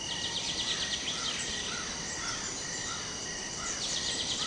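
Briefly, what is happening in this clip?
Night ambience of crickets and other insects.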